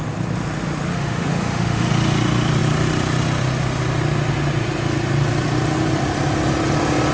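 Diesel engine of a medium bus running as it comes up close, its hum growing louder and rising in pitch near the end, mixed with motorcycles passing.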